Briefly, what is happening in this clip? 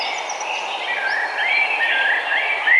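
Songbirds singing.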